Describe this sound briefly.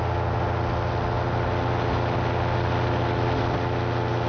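Multirotor drone's motors and propellers humming steadily at one pitch, a strong low hum with many evenly spaced overtones above it.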